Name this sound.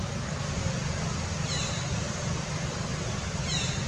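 animal call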